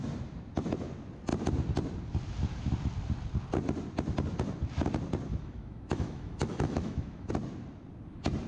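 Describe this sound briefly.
Aerial firework shells bursting in a steady barrage.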